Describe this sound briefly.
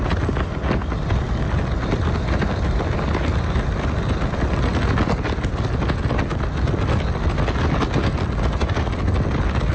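Steady low rumble of road and wind noise inside the cab of a moving Freightliner Cascadia semi truck.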